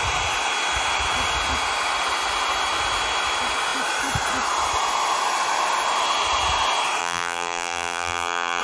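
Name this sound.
transfer pump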